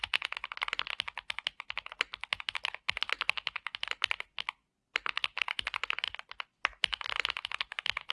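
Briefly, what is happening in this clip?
Typing on a Mr.Suit 80 mechanical keyboard fitted with lubed and filmed Franken switches (NovelKeys New Cream stems in Cherry housings) on a PC plate with full foam and GMK keycaps. Fast runs of keystrokes broken by brief pauses.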